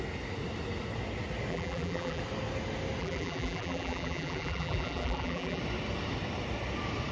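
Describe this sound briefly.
JR West electric multiple unit pulling out and accelerating, its motors giving a whine of several tones that climbs steadily in pitch as the train gathers speed, over the rolling of wheels on rail that grows louder as the cars pass.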